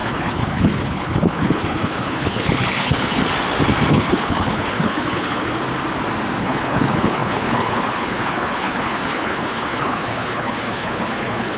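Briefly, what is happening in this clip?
Road traffic: cars and a van driving past close by, a steady mix of tyre and engine noise.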